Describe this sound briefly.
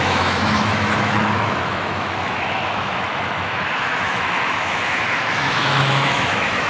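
Road traffic from passing cars: a steady wash of tyre and engine noise.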